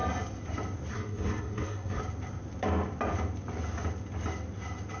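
Spatula stirring and scraping vermicelli as it roasts in ghee in a nonstick frying pan: soft repeated scrapes against the pan, with one louder knock about three seconds in.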